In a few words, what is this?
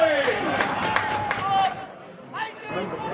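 voices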